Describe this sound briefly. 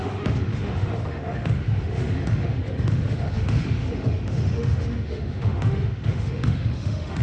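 A basketball bouncing on a hardwood gym floor, with indistinct voices of players and spectators echoing around a large gymnasium.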